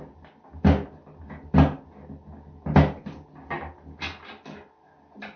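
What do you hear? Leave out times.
Screwdriver working the side screws of a round ceiling light cover: a run of sharp clicks and knocks.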